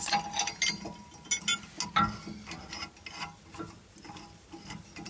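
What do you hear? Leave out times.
Small metal clicks and clinks as washers and locking nuts are spun by hand onto the threaded ends of a Timbren helper spring's lower U-bracket under a truck's rear axle. The ticks are irregular, with a few sharper clacks.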